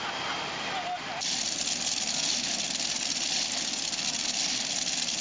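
Multi-engine modified pulling tractor running steadily at low speed, a loud, dense engine noise that starts abruptly about one and a half seconds in. Voices are heard before it.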